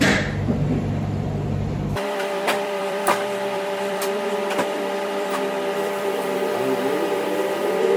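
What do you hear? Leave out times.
A few sharp clicks of fish-bone tweezers pulling pin bones from a raw salmon fillet, over a steady hum.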